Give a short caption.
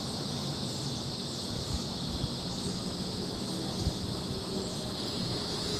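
A northern dusk-singing cicada giving a steady, high-pitched buzz: the distress cry of a cicada held in a bird's beak.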